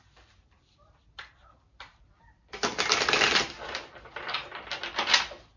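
A deck of tarot cards being shuffled by hand: a few faint taps, then a dense run of rapid card flicking for about three seconds starting near the middle, and a couple of short taps near the end.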